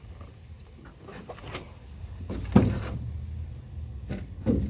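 Scattered knocks and thumps from handling gear in a small boat: the loudest about three seconds in, a pair just before the end, over a low rumble.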